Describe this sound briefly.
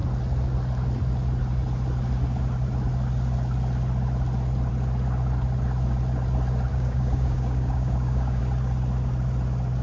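A sailboat's engine is started.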